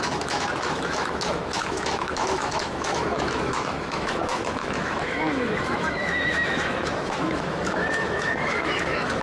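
Horses' hooves clip-clopping on hard ground in quick, irregular clicks, with a horse whinnying from about five and a half seconds in, over the murmur of people talking.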